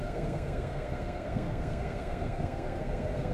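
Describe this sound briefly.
Ride noise of the ED4M-0280 electric suburban train running at speed, heard from inside the passenger car: a steady rumble of the wheels on the rails with a steady whine over it.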